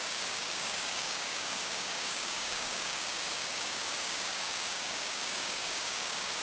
Waterfall in La Palma island (Bosque de Los Tilos)
This is one of the very few Canarian permanent waterfalls. It is located in Los Tilos Forest, a Biosphere Reserve within Las Nieves Natural Park in La Palma (Canary Islands, Spain). It's about 25 meters high and flows into a gorge covered by a thick laurel forest (laurisilva), a tropical ecosystem full of trees and ferns resembling Jurassic Park.
Recorded with Sony PCM-D50's stereo mic.